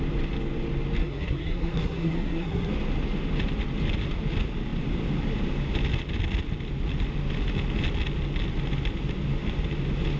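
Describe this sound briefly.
Audi RS3's turbocharged 2.5-litre five-cylinder engine pulling hard under full acceleration, heard inside the cabin over heavy wind and road noise.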